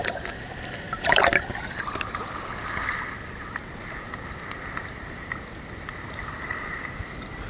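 Sea water splashing over a camera held at the waterline: one short loud splash about one and a half seconds in, then faint lapping of small waves.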